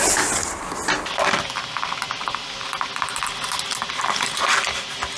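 Fingers picking and scratching at the top of a cardboard box to open it: a scattered run of small clicks and scratches, with a sharper knock about one and a half seconds in.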